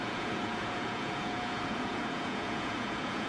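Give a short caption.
Small electric food chopper running steadily while its lid is held pressed down, a loud even whir with a steady motor whine.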